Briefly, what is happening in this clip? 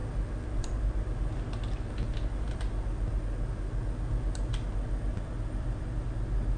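Computer keyboard and mouse clicks.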